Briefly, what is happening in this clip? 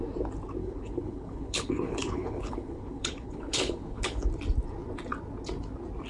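Close-miked chewing of chicken biryani, with wet mouth smacks and sharp clicks scattered throughout. A few of them are louder.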